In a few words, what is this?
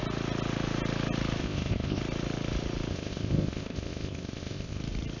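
lawn mower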